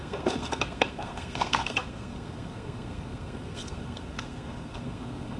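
A quick flurry of clicks and small knocks from a perfume bottle and its cap being handled, then a few scattered light clicks.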